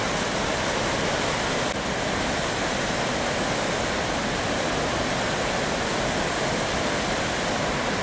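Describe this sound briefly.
Floodwater pouring through the open crest gates of a large dam's spillway as the full reservoir is drained: a steady, unbroken rush of falling water.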